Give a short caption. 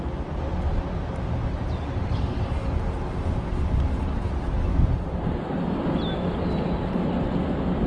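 Wind buffeting the microphone of a kayak's bow-mounted camera, a steady low rumble.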